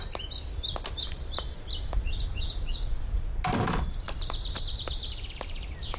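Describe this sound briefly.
Birds chirping in quick, repeated short notes.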